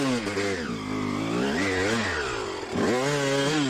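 Suzuki RM250 two-stroke single-cylinder dirt bike engine being ridden, its revs rising and falling with the throttle: they fall away about half a second in, climb and dip again, and rise sharply about three seconds in.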